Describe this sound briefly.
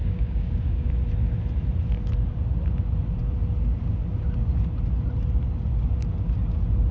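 Jet airliner cabin noise on final approach: a steady, loud rumble of engines and airflow, with a thin, steady hum at one pitch over it.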